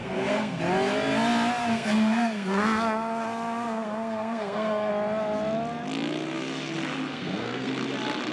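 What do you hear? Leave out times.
Several Lada saloon race cars with four-cylinder petrol engines, revved hard and overlapping. Their pitch climbs and drops again and again with throttle and gear changes.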